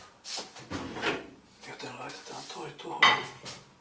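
Kitchenware being handled: a frying pan lifted and set on an electric hob, with separate knocks about half a second and a second in and a louder clatter a little past three seconds.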